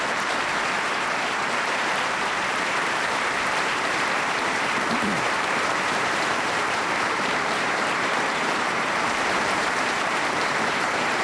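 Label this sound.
applause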